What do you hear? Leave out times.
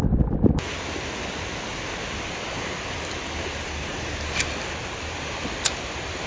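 Muffled underwater sloshing and knocking heard through a submerged action camera's housing, uneven swells and thumps with the high end cut away.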